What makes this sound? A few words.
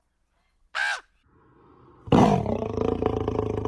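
crow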